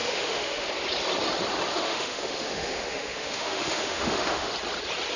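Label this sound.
ocean waves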